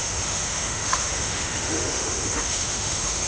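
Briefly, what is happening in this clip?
Steady high-pitched drone of insects in rural outdoor ambience, with a few faint short chirps and a low background rumble.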